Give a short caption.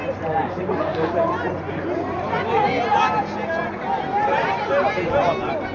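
Indistinct voices of players and onlookers calling and chattering around a touch football field.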